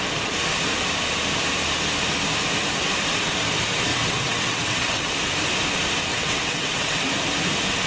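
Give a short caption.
A steady, even hiss, strongest in the high range, with no breaks or changes in level.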